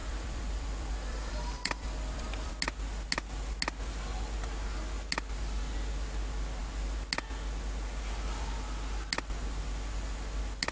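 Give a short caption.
Computer mouse clicking.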